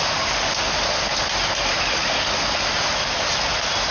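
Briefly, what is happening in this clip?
Forest ambience dominated by a steady high insect drone.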